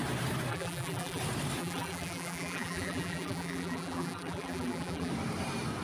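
Steady traffic noise with motorcycle engines running, a continuous hum and rumble with no single event standing out.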